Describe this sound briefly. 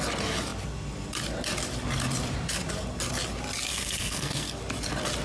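Wire whisk stirring thick cake batter by hand in a bowl: irregular wet squelching strokes with light clicks of the wires against the bowl.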